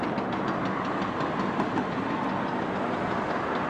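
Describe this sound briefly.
Heavy construction machinery running.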